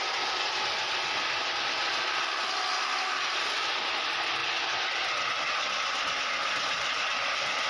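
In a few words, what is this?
chaff cutter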